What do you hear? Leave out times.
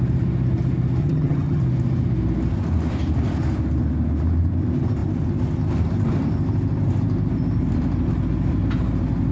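Bus engine running steadily while the bus is under way, its pitch shifting a few times as the engine speed changes, with a few faint rattles.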